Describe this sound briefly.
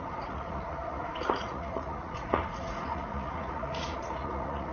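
Close-up mouth sounds of someone biting into and chewing a Taco Bell chalupa with a fried flatbread shell: scattered soft clicks and crunches over a steady low hum.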